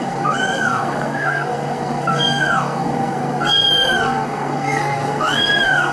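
Ragdoll kittens mewing: a series of short, high, arched mews, one every second or so, the loudest about four seconds in.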